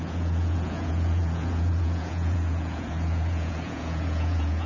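Motorboat running at speed: a steady low engine drone over the rush of the churning wake.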